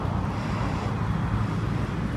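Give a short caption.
Steady low hum of a motor vehicle's engine running.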